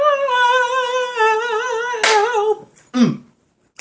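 A singing voice holds one long, high, wordless note, steady at first and then wavering with vibrato. A sharp click cuts in a little past two seconds, and near the end a short vocal sound slides down in pitch.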